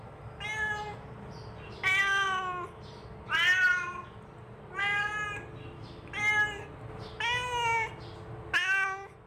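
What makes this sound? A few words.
cat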